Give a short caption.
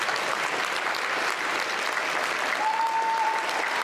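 Audience applauding steadily with dense, sustained clapping.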